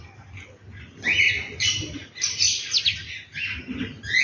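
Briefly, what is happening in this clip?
Small birds chirping in many short, harsh bursts, one after another with brief pauses.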